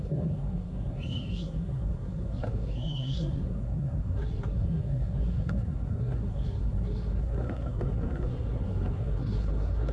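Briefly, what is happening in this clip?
Low rumble of traffic crossing the concrete highway bridge overhead.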